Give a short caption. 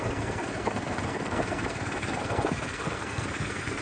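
Auto-rickshaw engine running steadily at cruising speed, a continuous low drone heard from inside the open cab.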